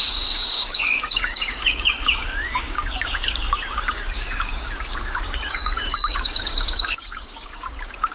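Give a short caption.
Looped recording of birdsong: several birds chirping and trilling.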